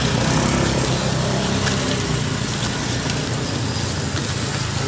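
Motor scooter engine idling close by, its low hum fading after two or three seconds, over a steady hiss of street traffic.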